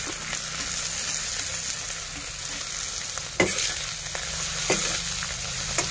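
Chopped vegetables sizzling as they fry in oil and egg in a karahi, with a steady hiss, while a metal spatula stirs them and knocks against the pan three times in the second half, the first knock the loudest.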